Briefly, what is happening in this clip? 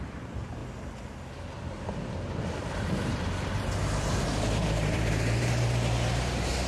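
Road traffic driving over the crossing: cars passing.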